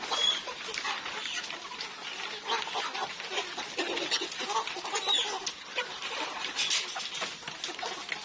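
A flock of three-month-old Rainbow Rooster chickens clucking and giving short high chirps while they feed, with many sharp clicks of beaks pecking in a wooden feed trough.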